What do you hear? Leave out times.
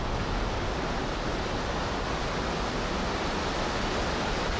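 Steady rushing noise of wind and fast, churning tidal water around bridge piers.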